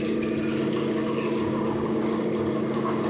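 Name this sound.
pouring liquid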